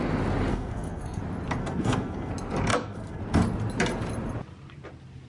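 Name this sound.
household handling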